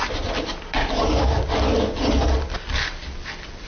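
Hands rubbing freshly glued paper down onto a chipboard binder cover: a rough scraping rub in several strokes. There is a sharp tap about a second in.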